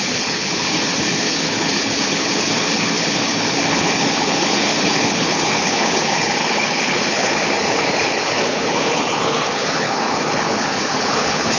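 Deutz-Fahr 6095 HTS combine harvester running steadily at working speed while its unloading auger pours shelled maize into a trailer.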